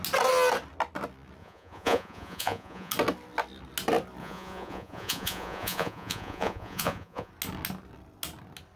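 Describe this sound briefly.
3D-printed Beyblade spinning tops clashing and scraping in a plastic Beyblade stadium.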